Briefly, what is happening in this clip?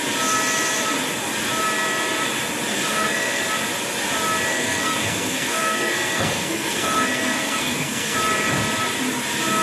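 CNC milling machine trochoidal-milling high-strength tool steel (1.2083) with an end mill at about 9,550 rpm. A steady loud hiss with high cutting tones that come and go in an even rhythm as the cutter loops in and out of the cut.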